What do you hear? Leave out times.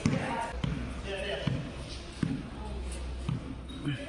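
A basketball bouncing on a hard court floor during a game, with irregular thuds scattered throughout and players' voices calling out between them.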